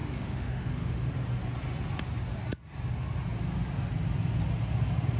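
A steady low rumble, with a sharp click about two seconds in and another about two and a half seconds in, followed by a brief drop in level.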